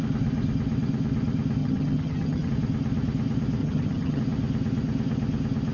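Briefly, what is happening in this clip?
ZCU-20 diesel-electric locomotive engine running steadily at a standstill.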